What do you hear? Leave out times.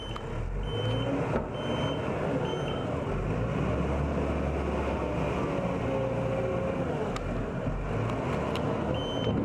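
Volvo wheel loader's diesel engine revving up and down over and over as it pushes and lifts snow. Its backup alarm beeps in three spells of short, evenly spaced high beeps as it reverses.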